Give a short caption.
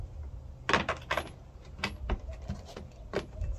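Scattered light metallic clicks and clinks of small fasteners and hands working at a Mazda Miata's front lip spoiler from underneath as it is fastened on.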